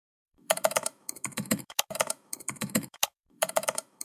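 Computer keyboard typing: quick runs of key clicks in several bursts with short pauses between them, starting about half a second in.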